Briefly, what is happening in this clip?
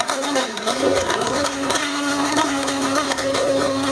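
Cuisinart Grind Central DCG-12BCTG blade grinder's motor running steadily while grinding whole nutmeg, with constant fine clicking from the pieces.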